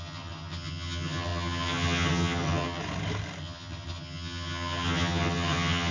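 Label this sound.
sewing machine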